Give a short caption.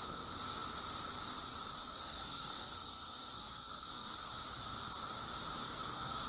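Chorus of Brood X 17-year periodical cicadas singing in the trees.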